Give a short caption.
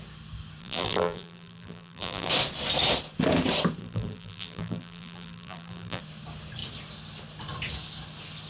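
Potatoes being peeled by hand with a vegetable peeler.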